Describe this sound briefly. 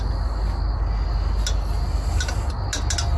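A few sharp clicks and taps from handling a Honda XR250R front fork tube while it is wiped out with a rag, over a steady low hum.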